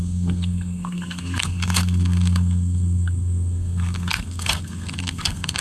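Baitcasting reel being cranked to bring the line in, with scattered sharp clicks over a low steady hum.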